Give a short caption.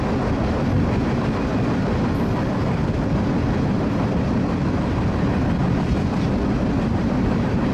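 Freight train rolling along at speed, heard from aboard one of its cars: a steady rumble of steel wheels on rail with occasional faint clicks.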